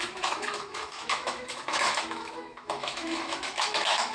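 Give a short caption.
Plastic wrapping crinkling and crackling in the hands as a small toy figure is unwrapped, in quick irregular crackles.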